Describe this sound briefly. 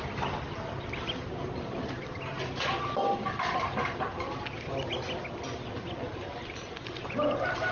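Ducklings peeping: many short, high calls scattered throughout.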